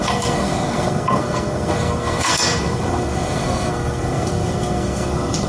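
A few small clicks and taps as a nut and bolt are fitted by hand through the bottom of a display-rack rail, the loudest click about two and a half seconds in, over a low steady room hum.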